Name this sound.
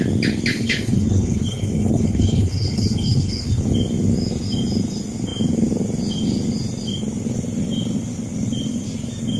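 cat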